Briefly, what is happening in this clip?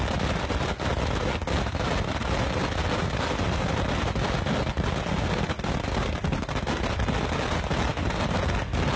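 Temple fireworks going off in a dense, continuous barrage of crackles and bangs, loud throughout.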